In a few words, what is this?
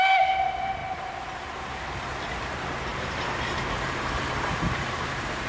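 steam whistle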